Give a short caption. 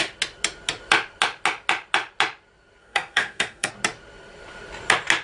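Small hammer tapping a trigger-group pin into the receiver of a Franchi 48 AL shotgun.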